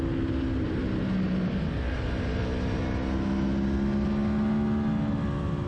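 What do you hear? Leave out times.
Aprilia Tuono V4's V4 engine accelerating hard.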